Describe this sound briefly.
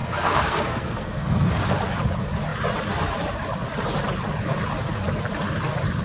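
Wind buffeting the microphone over a continuous low rumble and water noise.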